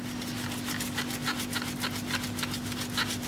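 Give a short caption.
A hand rubbing freshly ground rice flour through a plastic mesh sieve: a quick, even run of scratchy strokes, over a steady low hum.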